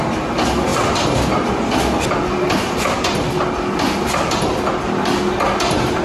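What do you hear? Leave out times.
Large stationary gas engine running, with a dense, steady clatter of mechanical knocks over its low running hum.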